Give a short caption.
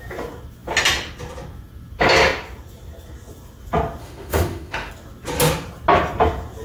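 Hand-operated sheet-metal brake clunking as sheet steel is bent in small, loose bends to form a roll: about ten separate metallic knocks from the clamp and bending leaf.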